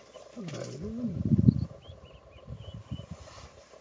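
A person's short wordless voice sound, rising and falling in pitch, about a second in and loudest near two seconds, with faint high chirps in the background.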